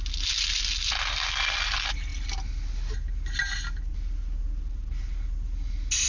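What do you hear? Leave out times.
Low steady hum of the pickup's idling engine heard inside the cab, under handling sounds.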